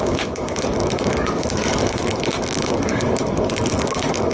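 Charcoal fire in a blacksmith's forge crackling and popping over a steady rushing noise, with one sharp pop about half a second in, as a steel blade heats in the glowing coals.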